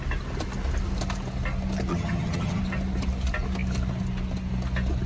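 Jeep Wrangler engine running at low, steady revs as it crawls a rocky trail, heard from inside the cabin, with scattered light clicks and rattles.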